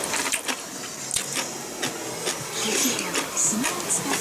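Close-up chewing: wet mouth clicks and smacks as food is chewed, several short sharp clicks a second at an uneven pace.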